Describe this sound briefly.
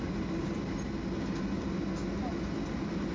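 Steady cabin noise inside a Boeing 737-800 while it taxis: its CFM56 jet engines run with an even low drone under a constant rushing noise, and the loudness neither rises nor falls.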